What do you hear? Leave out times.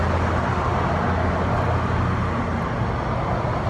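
Steady road traffic noise: an even low rumble with a hiss over it, and no single vehicle passing by distinctly.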